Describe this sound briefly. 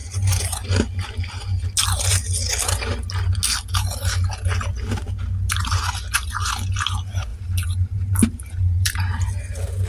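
Close-up crunching of freezer frost being chewed, in irregular crackly bursts, over a steady low hum.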